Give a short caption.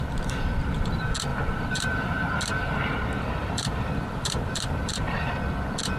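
Freight train rolling across a steel railroad bridge, heard from across the water: a steady low rumble with a faint steady high whine and irregular sharp clicks, some in quick pairs.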